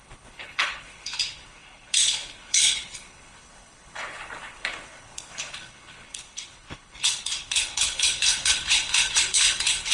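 Light metallic clicks and knocks from handling an electric motor in a steel frame, then near the end a quick run of ticks, about six a second, for roughly three seconds.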